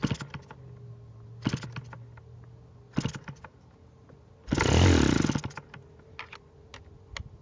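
Fox .50 model engine with a Davis diesel conversion being hand-flipped by its propeller: three short sharp flips about a second and a half apart, then about four and a half seconds in it catches and runs for about a second before stopping. A hard-starting engine even when warm.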